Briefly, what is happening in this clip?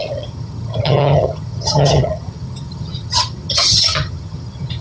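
Mostly quiet.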